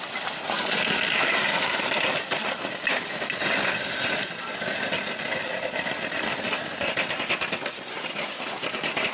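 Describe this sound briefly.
Team of Suffolk Punch draft horses pulling a horse-drawn snow plow.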